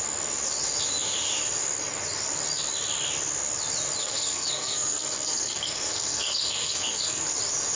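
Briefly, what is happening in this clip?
Countryside ambience.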